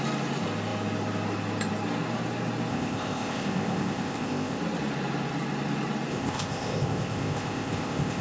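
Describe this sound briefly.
Hot oil sizzling steadily in a frying pan as battered squid rings deep-fry.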